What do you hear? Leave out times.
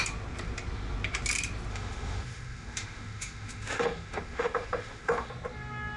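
Scattered metallic clicks and clinks of hand tools and parts on an engine as the valve cover is taken off.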